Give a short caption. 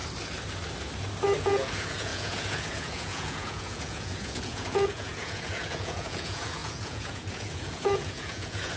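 HO-scale slot cars running on a multi-lane track, a steady whir of their small motors.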